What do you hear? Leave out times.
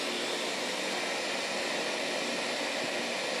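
Spirit box (ghost box) radio scanning through stations: a loud, steady hiss of static that starts abruptly.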